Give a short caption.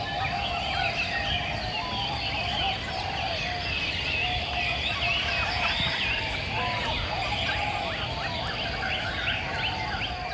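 Many caged songbirds singing and chirping at once in a dense, overlapping chorus, over a steady high-pitched whine and a low hum.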